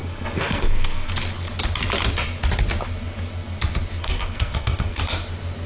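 Computer keyboard typing: a quick run of key presses as a password is entered at a login prompt, with a louder pair of strokes near the end.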